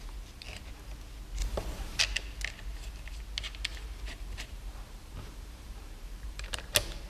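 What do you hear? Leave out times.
Small plastic and metal clicks and scrapes as handlebar switch-unit parts are fitted by hand and the clamp screws are turned with a hand driver.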